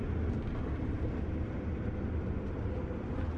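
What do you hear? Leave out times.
Steady low engine drone and road rumble of a motorhome on the move, heard from inside its rear living cabin.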